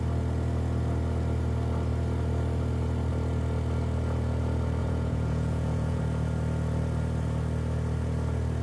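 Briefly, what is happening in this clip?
Car engine and road noise heard from inside the vehicle while cruising: a steady low drone that holds an even pitch throughout.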